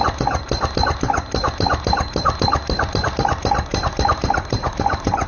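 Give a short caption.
SH-02 flame-licker (vacuum) model engine running fast, with a rapid, even chuffing and clatter as it gulps the flame into its cylinder on each stroke.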